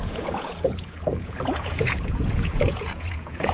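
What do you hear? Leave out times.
Kayak paddling: irregular paddle splashes and drips with water lapping against the hull, over wind rumbling on the microphone.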